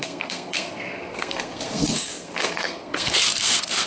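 A plastic Uncle Ben's Ready Rice pouch being crinkled and torn open by hand: a run of sharp crackles and tearing, with a short vocal sound about halfway through.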